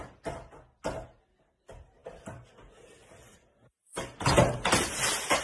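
Skateboard on a hardwood floor: a few sharp knocks of the board against the floor, a short stretch of wheels rolling, then a loud, longer crash and clatter near the end.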